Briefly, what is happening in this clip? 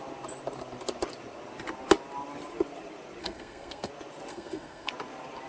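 Scattered light clicks and taps of hands handling a woofer and its frame in a Bose 301 Series V speaker cabinet.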